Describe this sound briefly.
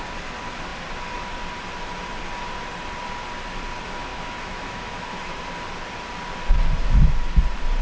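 A steady low hum.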